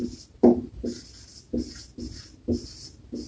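Dry-erase marker squeaking across a whiteboard as letters are written, a series of short separate squeaks and scrapes about one or two a second.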